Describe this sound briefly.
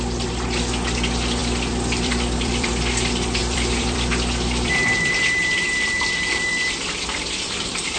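Marinated whole fish frying in hot oil in a skillet.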